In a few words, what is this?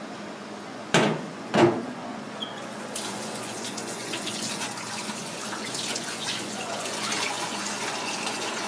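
water tap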